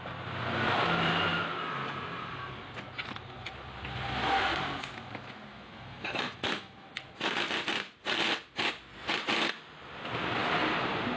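Pneumatic impact wrench tightening the centre nut on the top of a freshly assembled strut, fired in a run of about eight short bursts from about six seconds in. Before that come softer swells of noise as the coil-spring strut and its upper mount are turned by hand.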